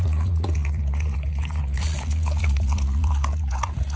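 Black German Shepherd chewing and biting at a chunk of raw deer meat, a string of short, irregular bites, over a steady low hum.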